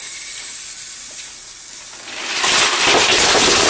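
Fisher-Price GeoTrax toy trains running on plastic track; about halfway in a loud, continuous rattling clatter starts and keeps going.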